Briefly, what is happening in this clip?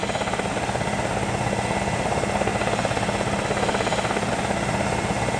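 Helicopter engine and rotor running steadily, with a fast, even beat from the rotor.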